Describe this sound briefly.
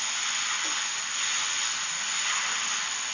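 Penne pasta in tomato sauce sizzling in a metal kadai over a high gas flame while a spoon stirs it: a steady frying hiss.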